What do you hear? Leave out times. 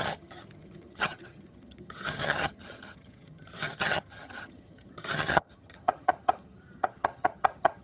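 Cleaver slicing lemongrass stalks on a wooden chopping board: a few long scraping cuts.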